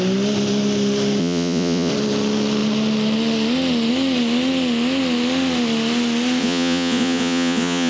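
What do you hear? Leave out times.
Pro stock diesel pulling truck's engine held at high revs under load while dragging a weight-transfer sled.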